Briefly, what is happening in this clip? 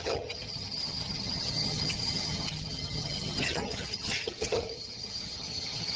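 Hydro-pneumatic dual-channel riveting machine with a steady hiss and low hum. Several clusters of sharp metallic clacks and knocks break in as it cycles and the steel shelf channel is set on and lifted off its rivet heads.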